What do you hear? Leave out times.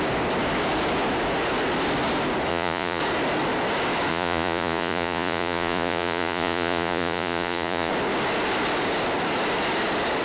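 R160 subway train pulling out of the station.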